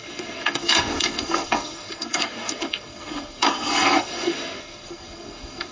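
Metal hand tools clicking and scraping on the timing belt tensioner roller of a VAZ 8-valve engine as the roller is levered round to re-tension the belt. There are two bouts, about half a second in and about three and a half seconds in.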